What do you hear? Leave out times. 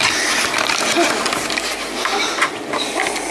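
Handling noise of a phone's microphone rubbing and scraping against fabric, with many sharp clicks and taps.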